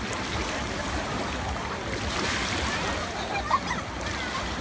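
Sea surf washing on the shore: a steady noisy wash over a low rumble, with faint distant voices and a brief click about three and a half seconds in.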